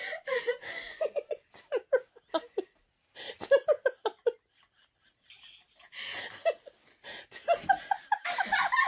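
People laughing hard in quick runs of short 'ha' pulses, with a pause of about a second near the middle before the laughter starts up again.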